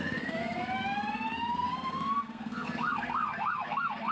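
Fire truck siren: a slow rising wail for about two and a half seconds, then switching to a fast yelp of about three rises and falls a second. The truck's engine runs underneath with a steady low pulsing.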